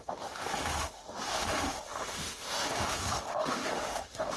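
Hand-held berry picker being combed through bilberry shrubs: irregular rustling and scraping strokes through the leaves and twigs.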